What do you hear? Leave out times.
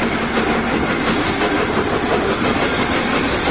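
Three-cylinder BR Pacific No. 71000 Duke of Gloucester working a train at speed.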